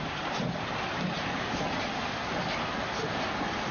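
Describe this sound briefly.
Class 52 steam locomotive hissing steadily as steam vents from its open cylinder drain cocks.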